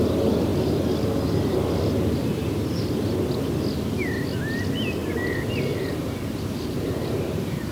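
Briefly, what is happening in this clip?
Outdoor ambience: scattered short bird chirps over a steady low rumble.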